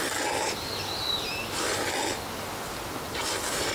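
Someone eating hot miso ramen, with three short breathy slurps of the noodles about a second and a half apart. A small bird chirps briefly about a second in.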